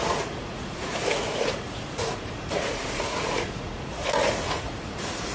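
Wet detangling brush being pulled through long wet hair: a series of soft swishing strokes, one stroke noticeably louder late on.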